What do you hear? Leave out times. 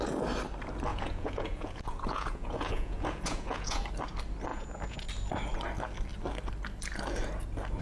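Close-miked eating sounds: chewing and slurping of noodles and broth from a bowl.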